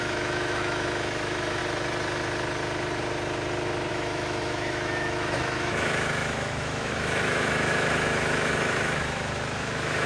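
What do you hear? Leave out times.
Fire engine's diesel engine idling steadily. A broad hiss swells and fades a few times over it.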